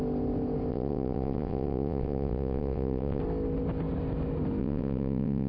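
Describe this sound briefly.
Sport motorcycle engine running at road speed.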